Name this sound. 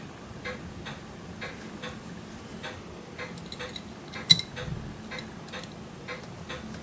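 clock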